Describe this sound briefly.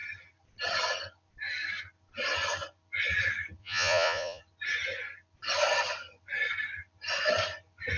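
A person breathing hard from exertion.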